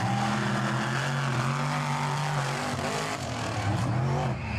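Monster truck engines racing at full throttle. The pitch climbs sharply at the start and holds, then several quick revs rise and fall near the end as the throttle is lifted and reapplied.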